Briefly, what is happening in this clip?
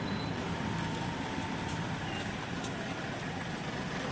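Steady road traffic noise: motor vehicle engines running nearby.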